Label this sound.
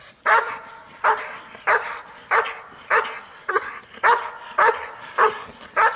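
dog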